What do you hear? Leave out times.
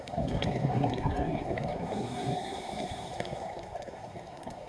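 Scuba diver breathing through a regulator underwater.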